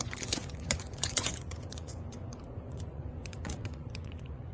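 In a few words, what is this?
handling noise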